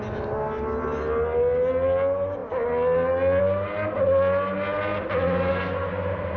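Historic Honda V12 Formula One car accelerating hard, its engine note climbing and briefly dropping at each upshift, about two and a half, four, and five and a half seconds in.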